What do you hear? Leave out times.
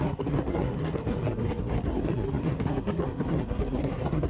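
Wind rushing over the microphone of a motorcycle being ridden at road speed, with a steady engine drone underneath.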